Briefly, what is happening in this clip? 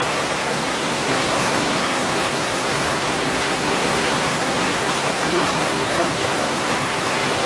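Whitewater rapid rushing steadily, a river pouring over a rock ledge and churning into foaming waves.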